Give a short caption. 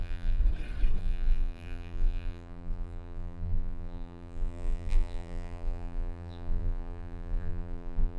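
Wind buffeting the microphone of a bicycle-mounted camera while riding along a city street, a fluctuating low rumble throughout.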